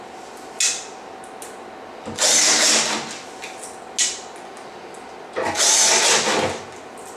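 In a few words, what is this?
drill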